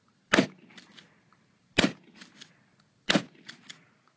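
Shotgun fired four times in quick succession, a shot about every second and a half, each blast followed by a few fainter sharp ticks.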